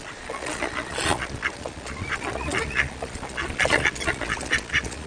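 Mallard ducks quacking in a scattered run of short calls, with a few higher calls among them.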